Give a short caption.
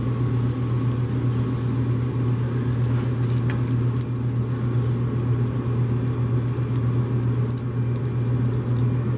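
Battered Oreos frying in a pan of hot oil, sizzling and bubbling over a steady, loud low kitchen hum.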